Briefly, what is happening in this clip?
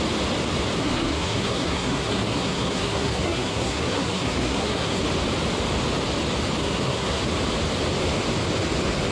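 Steady rush of water spilling over a concrete weir into a shallow stream.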